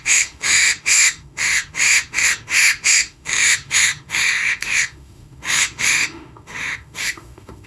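Budgerigar squawking in protest while held in the hand for nail trimming: short harsh calls, about three a second, which grow weaker and sparser after about five seconds.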